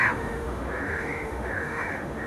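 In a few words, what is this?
crow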